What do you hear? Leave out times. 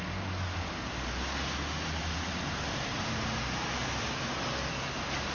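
Outdoor street ambience picked up by a camcorder: a steady noise of distant traffic with wind rumbling on the microphone.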